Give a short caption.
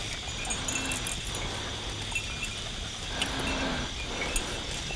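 Crickets chirring faintly and steadily, with a few other faint short sounds now and then.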